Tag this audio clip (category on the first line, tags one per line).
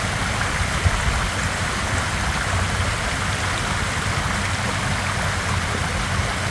Soundscapes > Nature
BYSTRA
STREAM
WATER
MOUNTAIN
FIELD-RECORDING
NOISE
POTOK